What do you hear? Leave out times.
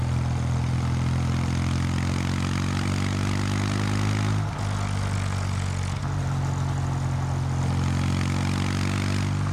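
Kawasaki W800 Street's air-cooled 773 cc parallel-twin engine running through its stock exhaust, ridden up a mountain road under load. The engine note climbs and falls with the throttle, with several brief dips where the pitch drops and picks up again, as at gear changes.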